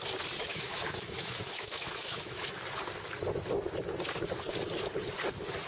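Strong wind buffeting the microphone while a Hobie Tandem Island sailing kayak moves under sail through choppy water, with water rushing and slapping along the hull. The noise is rough and uneven throughout, with a fuller rushing sound from about three seconds in.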